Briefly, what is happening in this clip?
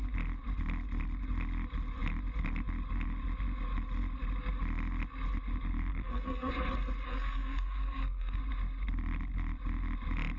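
Steady rumble of wind buffeting the microphone and bicycle tyres rolling over a gravel track while riding.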